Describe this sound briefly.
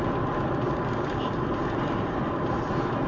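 Steady road, wind and engine noise of a car cruising at highway speed, heard from a dashcam inside the cabin, with a faint steady whine running under it.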